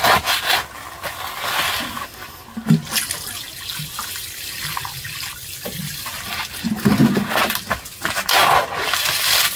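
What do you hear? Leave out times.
Wet concrete mix being worked by hand with a shovel.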